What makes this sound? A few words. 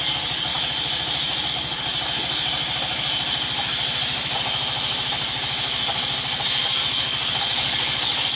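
band saw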